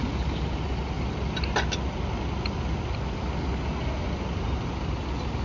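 A bus engine idling with a steady low rumble. There is a brief click about one and a half seconds in.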